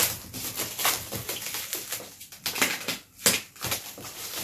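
Clear plastic wrapping crinkling and crackling as it is handled and pulled off a cardboard box, with a sharper crackle about three and a half seconds in.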